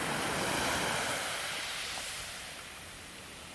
sound of the waves
Zoom H2n MS+XY +Sptial Audio